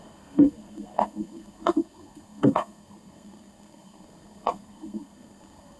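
Handling noise from a small plastic Bluetooth speaker being turned in the hand and set against a wooden desk: six sharp clicks and knocks, two of them close together about two and a half seconds in, and the first the loudest.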